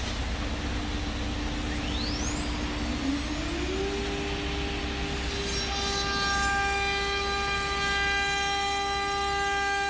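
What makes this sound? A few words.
CNC router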